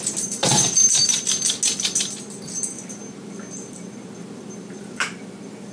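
A miniature pinscher jumps down from a kitchen counter. It lands with a thump about half a second in, followed by a couple of seconds of jingling and clicking as it moves off. One more sharp click comes near the end.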